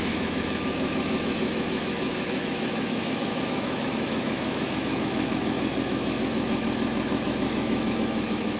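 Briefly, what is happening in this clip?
Paccar MX13 inline-six diesel engine idling steadily on a test stand during a test run.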